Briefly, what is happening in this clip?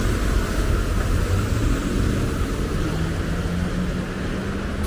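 Busy city street traffic on a wet road: a steady rumble of cars and buses passing.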